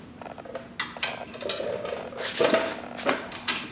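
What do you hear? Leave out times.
Hand tools and nuts and bolts clicking and clinking against the steel kart frame while the brake pedal bracket is bolted down.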